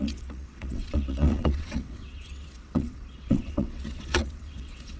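Fillet knife being drawn along a catfish fillet to cut it off the skin on a wooden board. The blade scrapes and knocks irregularly against the wood, with a few short squeaks, over a low steady rumble.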